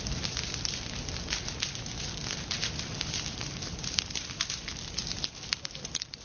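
Low flame front of a prescribed prairie burn crackling through dry leaf litter and dead stems: a dense, irregular run of sharp pops and snaps over a steady low rumble, with one of the loudest pops a little past the middle.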